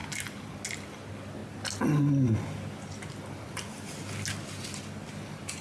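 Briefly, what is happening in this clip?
Paper fast-food wrappers and a napkin rustling and crinkling as they are handled, with a few light clicks and taps.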